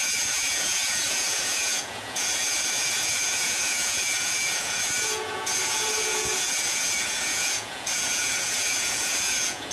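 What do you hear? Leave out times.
Metal lathe running while cutting a coarse screw thread into a steel bar, a steady loud machine-and-cutting noise.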